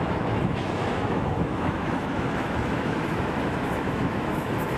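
1946 St. Louis Car Company PCC electric streetcar rolling along the street rails as it approaches, a steady rumble of wheels on track mixed with city traffic.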